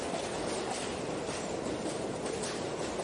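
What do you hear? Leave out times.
New York City subway W train pulling out of a station and running along elevated track.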